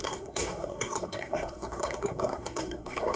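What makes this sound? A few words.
spoon stirring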